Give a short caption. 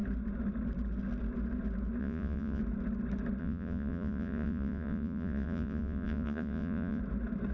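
Steady rolling noise from a bicycle in motion: wind rumbling on the bike-mounted camera's microphone and a knobby tyre humming on asphalt, even in level throughout.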